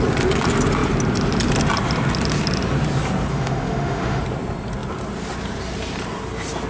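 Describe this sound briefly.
Engine and road noise inside a moving car, a low rumble that eases off as the car slows.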